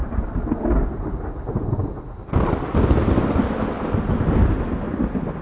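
Thunder rumbling low and continuous. About two and a half seconds in the sound changes abruptly and a rushing hiss joins the rumble.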